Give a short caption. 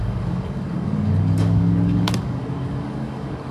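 A nearby motor vehicle engine running steadily.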